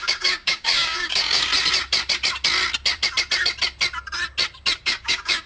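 Guinea fowl calling in a harsh, rapid, repeated chatter of about five or six calls a second.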